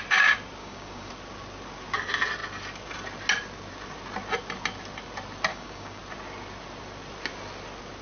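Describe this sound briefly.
Metal burner of a Mamod Minor 1 toy steam engine scraped across the tabletop, with a grating squeal.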